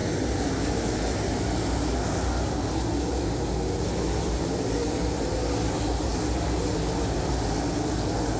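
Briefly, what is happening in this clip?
A field of dirt late model race cars with V8 engines running at racing speed on a dirt oval. Their engines blend into one loud, continuous sound whose pitch keeps rising and falling.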